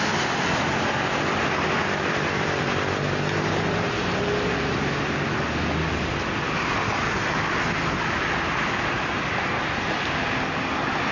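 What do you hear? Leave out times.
Two JAS-39 Gripen fighter jets flying overhead.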